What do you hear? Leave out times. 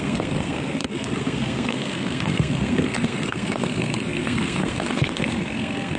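Wind buffeting and rain striking the microphone of a camera moving along a wet road, with many small crackling clicks over a steady low rumble.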